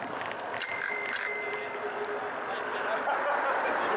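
Bicycle bell rung three times in quick succession, each ring a sharp ding whose tone hangs on and fades over about a second. Voices of people talking start up near the end.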